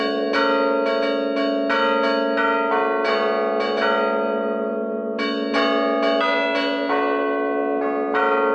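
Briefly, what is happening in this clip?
Church bells in the belfry, up close and loud, struck by hand from a wooden keyboard: rapid, rhythmic patterns of strokes on several bronze bells, their tones ringing over one another.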